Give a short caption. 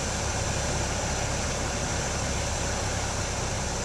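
Cockpit noise of a Piper Warrior III's Lycoming O-320 four-cylinder engine and propeller running at low power during the final approach and landing, over a steady rush of air.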